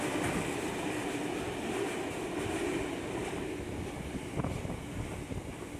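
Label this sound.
freight train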